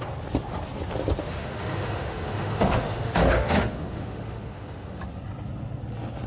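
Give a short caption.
Off-road 4x4 vehicle's engine running at low speed on a trail.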